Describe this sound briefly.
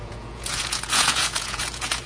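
Parchment paper crinkling in three short bouts as baked bagels are handled and lifted off a paper-lined baking sheet.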